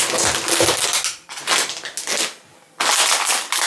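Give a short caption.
Plastic food packets crinkling as they are handled and packed into a wicker basket. The crinkling comes in four spells with short pauses between them.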